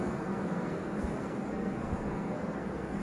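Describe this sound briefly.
Steady, even background hiss with a low hum, no voice.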